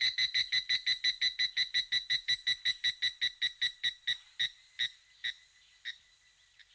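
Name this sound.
trill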